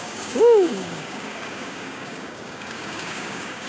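A short hooting "whoo" from a person's voice about half a second in, rising then falling in pitch, over steady background noise.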